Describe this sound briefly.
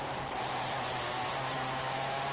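Yamaha KT100 piston-port two-stroke kart engines at racing speed, heard from an onboard camera with heavy wind noise.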